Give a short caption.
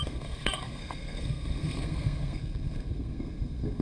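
A board sliding over snow on a freeride descent: a steady hiss of snow and wind.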